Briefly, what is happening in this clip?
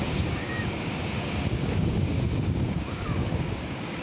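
Ocean surf breaking offshore and washing up the beach in a steady, continuous rush.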